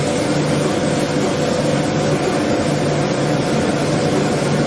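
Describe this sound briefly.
Steady mechanical hum with a rush of air from spray-painting booth equipment, the dust-extraction system running. The sound holds at an even level, with a few constant hum tones under the noise.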